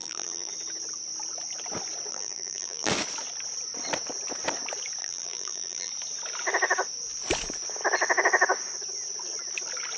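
Night ambience of crickets chirring steadily in a high band, with a frog giving two rattling croaks, a short one about six and a half seconds in and a longer one about a second later.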